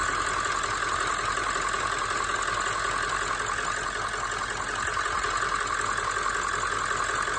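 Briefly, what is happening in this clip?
Ford 7.3 Powerstroke V8 turbodiesel idling steadily with a valve cover off, running smoothly now that a shorted injector harness has been replaced.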